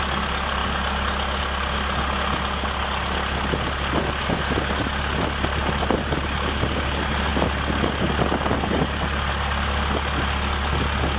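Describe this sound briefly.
Cessna 152's four-cylinder Lycoming engine and propeller running steadily at low throttle just after start, heard from inside the cabin.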